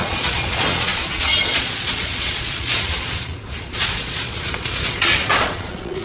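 Irregular footsteps and scuffing on a staircase, a string of uneven short noises.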